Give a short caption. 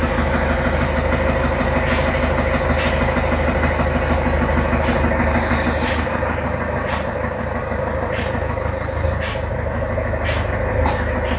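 Ford Transit's diesel engine idling steadily shortly after a cold start, with a few brief hisses. It is heard played back through a TV's speakers.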